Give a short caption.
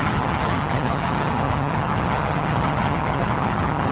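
City street traffic noise: a steady, even hum of cars that gradually grows louder, with no single vehicle standing out.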